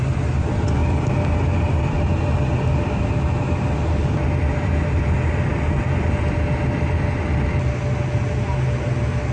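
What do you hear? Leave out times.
Steady cabin drone of an Embraer Phenom 100 in flight, heard in the cockpit: a low rumble from the twin Pratt & Whitney PW617F turbofans and the airflow, with a faint steady whine over it.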